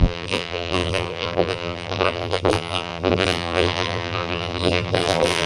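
Aluminium-foil cooking packet crinkling as chopped vegetables in it are stirred and pushed about by hand: a run of small irregular clicks and crackles.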